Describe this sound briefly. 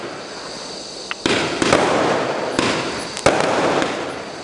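Bright Star Fireworks Battleship compound barrage cake firing shot after shot.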